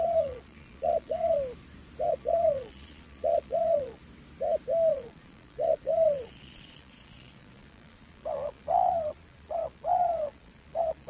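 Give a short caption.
Spotted dove cooing.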